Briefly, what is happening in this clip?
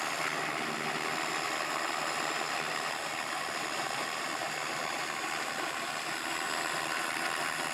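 Mercedes W14 Formula 1 car's turbocharged V6 hybrid engine on a wet track.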